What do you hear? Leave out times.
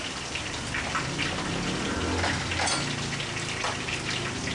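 Plantain slices frying in hot oil in a pan, a steady sizzle and crackle. A few sharp clicks of a metal spoon against the plate come through as the fried slices are pressed flat.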